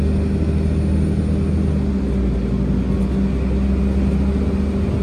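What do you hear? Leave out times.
Nova Bus LFS city bus heard from on board.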